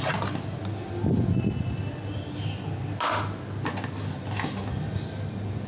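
A cardboard box and plastic tubes being handled, with rustling and several small knocks and taps. The sharpest and loudest is a single knock about three seconds in.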